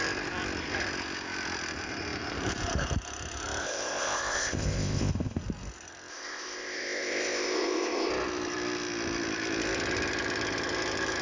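Gas engine of a motorized bicycle kit running, with a few loud low thumps midway, then its revs rising and falling again.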